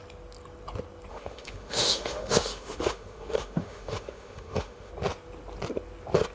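Close-mic chewing of crisp raw fruit, with sharp crunches about two a second and one stronger crunch about one and a half seconds in. Near the end a loud wavering tone comes in over the chewing.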